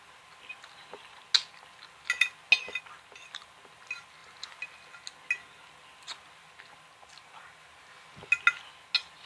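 Metal fork clinking and scraping against a dinner plate while scooping up noodles. Scattered sharp clinks, some briefly ringing, come in a cluster about two to three seconds in and again near the end.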